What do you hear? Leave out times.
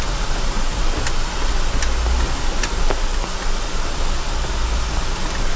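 Off-road vehicle driving slowly down a rocky dirt trail.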